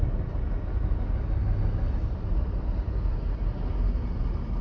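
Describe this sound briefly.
Low, steady rumble of engines and road noise heard from inside a car's cabin while it drives slowly behind a heavy tow truck.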